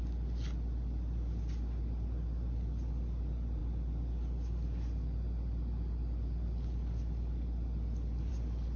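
A steady low hum, with a few faint light clicks scattered through it.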